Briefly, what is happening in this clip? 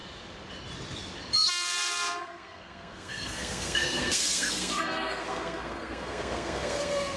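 Commuter train horn.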